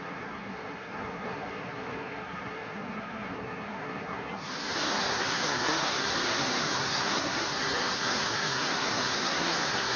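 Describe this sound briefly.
Floodwater rushing over a lake's concrete spillway after heavy rain, a steady noise of falling, churning water.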